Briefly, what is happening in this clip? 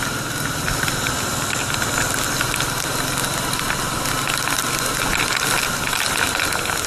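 Wet road traffic heard from a moving motorcycle in the rain: a steady rush of tyres and wind, with many small crackling ticks of raindrops.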